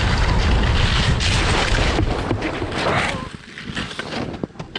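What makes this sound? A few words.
skiing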